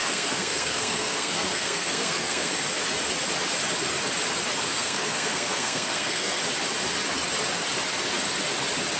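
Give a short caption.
Steady rushing of flowing river water, an even noise with no breaks, with a steady high-pitched drone on top.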